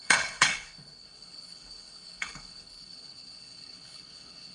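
Sharp clicks at a gas stovetop as the burner is lit and the frying pan is handled on the grate: two loud clicks close together about a third of a second in, and a softer one about two and a half seconds in. A steady, faint high whine runs underneath.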